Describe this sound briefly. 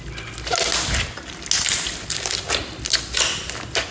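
A large mass of sticky slime mixed with small foam beads being kneaded, pressed and stretched by hand, giving irregular wet clicks and pops as it squishes and pulls apart.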